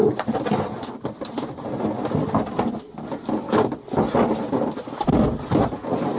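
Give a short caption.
A handcuffed man squirming and shifting on the molded rear seat of a police car: irregular knocks, bumps and scuffs of his body and shoes against the seat and cage.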